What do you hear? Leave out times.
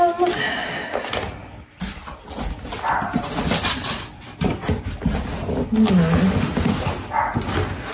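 Cardboard box and paper rustling and scraping as the box is unpacked and an inner box lifted out.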